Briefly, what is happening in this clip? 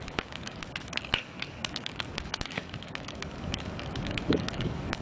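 Campfire crackling, with many irregular sharp pops and snaps.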